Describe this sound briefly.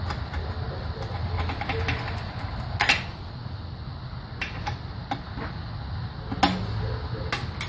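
Long-handled wrench and socket clicking and knocking on the cylinder head bolts of a Toyota 1ZZ-FE engine as they are tightened down. There are a few sharp metal clicks.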